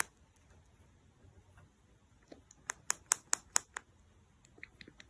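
Cockatiel clicking its tongue: short, sharp clicks in bursts, a few at the start, a quick run of about six around two and a half seconds in, and a softer run near the end. The clicking is the bird's bid for attention.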